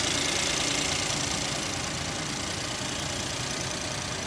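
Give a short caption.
Suzuki Alto's small three-cylinder petrol engine idling steadily.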